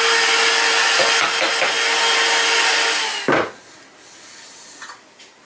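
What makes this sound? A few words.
vacuum cleaner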